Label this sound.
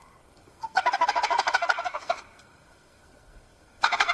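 turkey call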